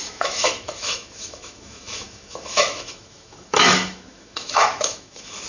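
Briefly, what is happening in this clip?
Metal spoon scraping tomato paste out of a plastic tub and knocking against a steel mixer-grinder jar: a run of irregular scrapes and clinks.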